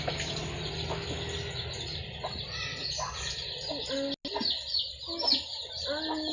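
Chickens clucking with small birds chirping busily in the background. A longer drawn-out call starts near the end.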